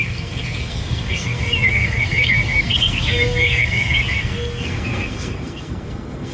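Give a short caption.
Small birds singing, with scattered chirps and quick repeated trills, over a steady low rumble of rushing river rapids.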